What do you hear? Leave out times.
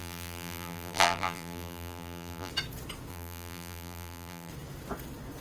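Potato discs shallow-frying in oil on a tawa, a light steady sizzle, with sharp metal clinks of a spatula against the griddle.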